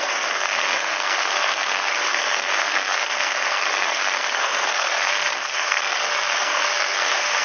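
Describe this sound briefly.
Lava fountains erupting, a recorded eruption sound dubbed onto silent film: a loud, steady, dense rushing noise.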